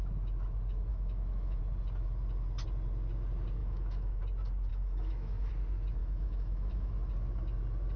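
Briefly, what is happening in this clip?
Semi truck's diesel engine and road noise heard from inside the cab: a steady low rumble while driving.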